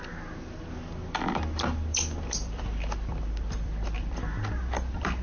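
A run of about ten small sharp clicks and taps from a hand and screwdriver handling a laptop's bottom cover, after the last hinge screws are in, over a steady low hum.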